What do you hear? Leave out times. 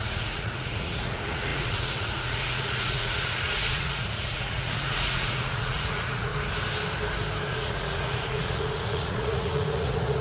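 Boeing E-6B Mercury's four CFM56 turbofan engines running at low power as the jet taxis, a steady rumble and hiss with a whine.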